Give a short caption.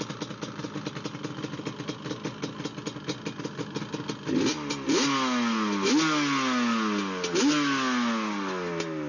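Yamaha Banshee 350's twin-cylinder two-stroke engine, breathing through Toomey T5 expansion pipes and silencers, idling.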